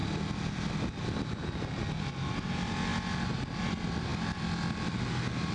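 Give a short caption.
Ducati 1299 Panigale S's Superquadro V-twin running hard at track speed, heard from on board over a steady rush of noise. The engine note shifts up and down in steps.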